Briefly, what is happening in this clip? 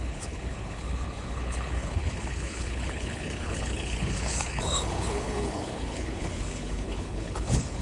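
Car-park traffic noise: a steady low rumble of cars, with scattered clicks and knocks and a couple of brief high squeaks.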